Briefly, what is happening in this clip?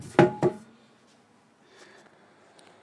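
Handling noise from a rusty steel motorcycle exhaust head pipe being turned over and shifted on a tabletop: scattered metallic scrapes, rubs and knocks.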